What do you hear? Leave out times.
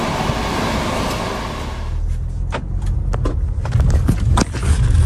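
Car on the move.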